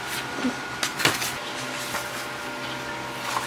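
Paper planner pages rustling and brushing as they are handled, in a few short strokes: one right at the start, one about a second in, and a couple near the end.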